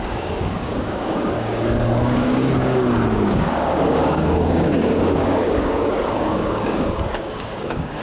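A car passing the bicycle: its engine hum rises, then drops in pitch as it goes by, and its tyre noise swells about four and a half seconds in before fading. Wind rushes on the microphone throughout.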